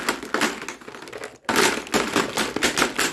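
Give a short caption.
Lipstick and lip gloss tubes clattering into a plastic tub as they are dropped in one after another: a fast, dense run of small plastic and metal clicks, with two brief pauses.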